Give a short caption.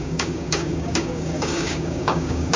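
Metal spatula tapping and scraping on a steel flat-top griddle as shawarma meat and fries are chopped and turned.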